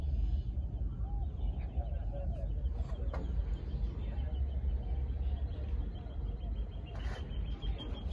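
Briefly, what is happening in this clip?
Small birds chirping over and over.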